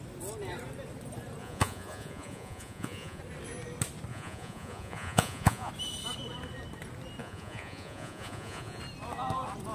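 Hands striking a volleyball in a rally: a sharp slap about two seconds in, lighter hits around three and four seconds, then two loud hits in quick succession about five and a half seconds in.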